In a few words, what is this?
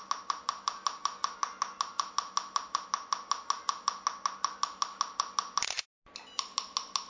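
laser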